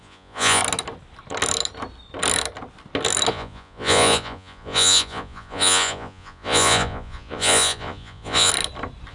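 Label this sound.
ratchet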